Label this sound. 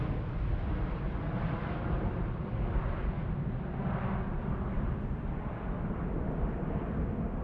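jet airliner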